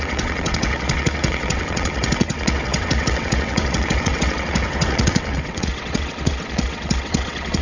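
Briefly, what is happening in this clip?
Small model hit-and-miss engine (ET6, single cylinder with twin flywheels) running on its first start, a fast, even train of firing beats.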